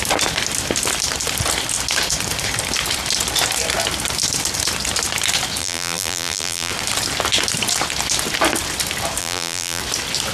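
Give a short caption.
Water drops falling into a garden pond.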